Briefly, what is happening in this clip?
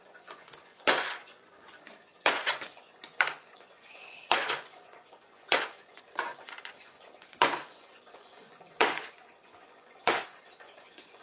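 Hard plastic toy knocking and clacking.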